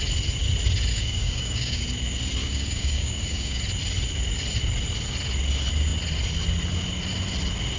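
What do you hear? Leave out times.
Summer evening insects chorusing, a steady high buzz throughout.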